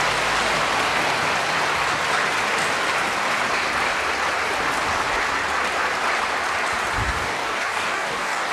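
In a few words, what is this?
audience applause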